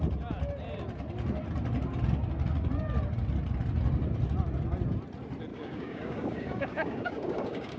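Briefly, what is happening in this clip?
A car doing a tire-smoking burnout: the engine revs high.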